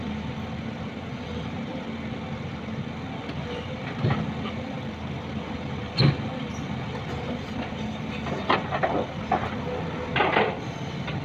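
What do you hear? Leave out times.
Volvo EC210 excavator's diesel engine running at a steady speed, with repeated short metal clanks and clatters of the bucket and track chain as the thrown track is worked back onto the undercarriage.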